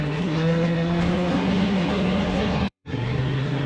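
Polaris RZR XP 4 Turbo side-by-side's engine running under way, its pitch rising slightly as it picks up speed. About three seconds in the sound cuts out for a split second and comes back at a lower, steady pitch.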